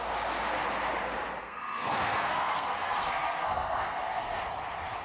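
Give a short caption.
Audi e-tron electric SUV driving past.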